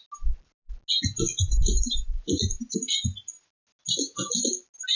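Computer keyboard being typed on: soft, quick runs of key clicks in two bursts with a short pause between them.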